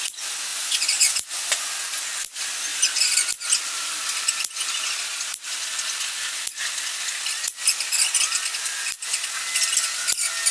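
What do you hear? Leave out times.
Air rifle pellets striking a card target and its backstop.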